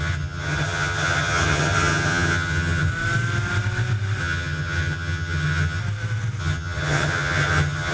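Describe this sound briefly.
Kart engine heard from onboard, its pitch repeatedly climbing as it accelerates and falling back as it slows for corners, over a steady low rumble.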